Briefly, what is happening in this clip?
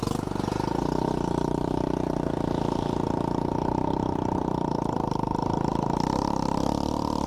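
Quad (ATV) engine running hard while riding, its pitch rising and falling as the throttle is rolled on and off.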